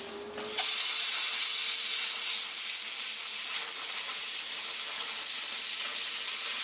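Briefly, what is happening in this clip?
Handheld plasma cutter cutting 14-gauge sheet steel.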